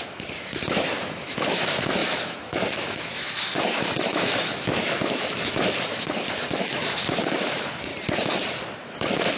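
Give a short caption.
Angry Tigers 100-shot firework barrage cake firing.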